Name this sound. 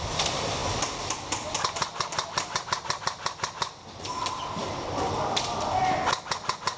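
airsoft gun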